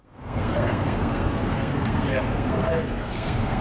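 Steady city street traffic noise, with faint voices of people talking.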